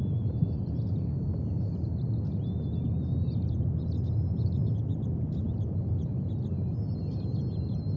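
Outdoor nest-camera ambience: a steady low rumble under faint, high-pitched bird chirps and thin whistles scattered throughout.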